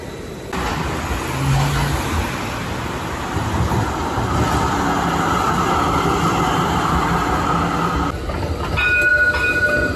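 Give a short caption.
Melbourne trams passing one after another along street track, their wheels rumbling and clattering with sharp knocks over rail joints and points, over steady traffic noise.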